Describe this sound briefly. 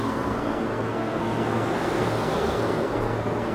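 Kawasaki R143 subway train pulling out of the station.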